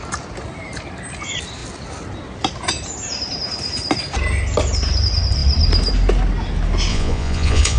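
Forks and knives clinking against china plates, a handful of sharp taps, the loudest about four and a half and seven and a half seconds in. A small bird gives two short high trills in the background, and a low rumble runs through the second half.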